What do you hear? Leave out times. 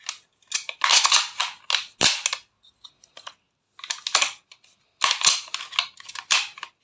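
Shotgun shells being pushed one after another into a shotgun's tube magazine.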